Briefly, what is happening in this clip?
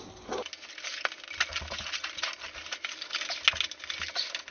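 Bicycle tire being worked onto the wheel rim by hand: scattered, irregular small clicks, ticks and scuffs of rubber and the tire bead against the metal rim.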